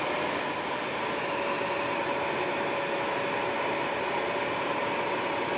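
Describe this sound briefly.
Toyota Land Cruiser 75-series pickup's engine working hard in low gear as it drives through deep mud, with a steady whine over the running.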